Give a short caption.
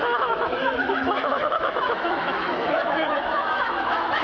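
Crowd of onlookers chattering and laughing, many voices overlapping without a break.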